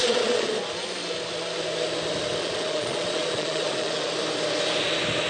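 NutriBullet personal blender motor switching on suddenly and running steadily at full speed, chopping cucumber slices and water into a green purée.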